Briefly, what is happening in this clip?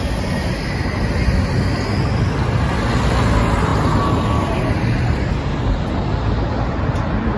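Road traffic on a city street.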